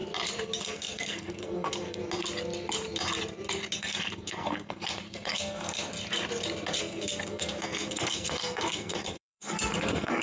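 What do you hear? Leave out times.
Wire whisk scraping and clinking against the mixing bowl and metal cake tin as thick cake batter is scraped out into the tin, many quick clinks and scrapes.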